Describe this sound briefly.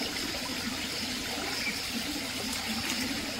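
Shallow stream water trickling steadily over a muddy, stony bed, with a few faint short high chirps now and then.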